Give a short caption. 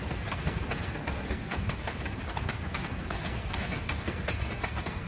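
Freight train cars rolling past close by, a steady low rumble with rapid clicking of the wheels over the rail joints.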